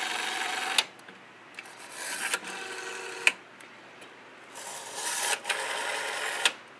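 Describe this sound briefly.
Rotary telephone dials being pulled round and whirring back to rest, digit after digit.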